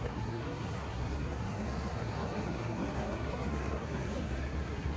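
Wind buffeting the microphone over a steady wash of distant traffic and city noise.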